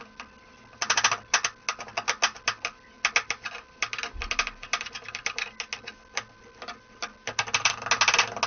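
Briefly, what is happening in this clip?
Large kitchen knife chopping cucumber on a plastic cutting board.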